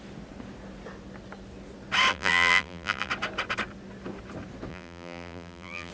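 Two loud hissy bursts, each carrying a steady beep-like tone, then a quick run of about eight sharp clicks, roughly nine a second. Near the end comes a brief faint rising squeak.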